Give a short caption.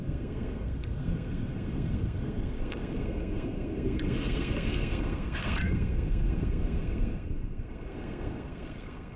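Wind buffeting the camera microphone during a tandem paraglider flight: a loud low rumble that swells and eases in gusts.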